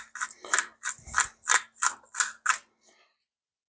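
Hand pepper mill grinding pepper in quick, even twists, about three or four a second, stopping about three seconds in.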